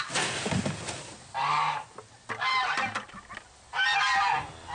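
Domestic fowl calling loudly and repeatedly in short, honking calls. About half a second in comes a brief rush of dry chicken feed poured from a plastic bucket into a plastic garbage-can feeder.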